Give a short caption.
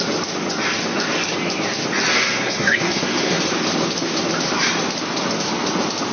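Water spraying from a hose onto the steel stalls and grated floor of a milking parlour.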